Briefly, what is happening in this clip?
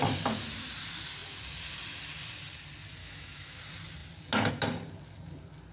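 Banana pancake batter sizzling in a hot frying pan.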